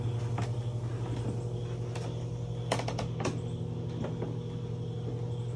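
Steady low hum of a hot tub's pump running its jets, with a few scattered footsteps or knocks on the wooden deck.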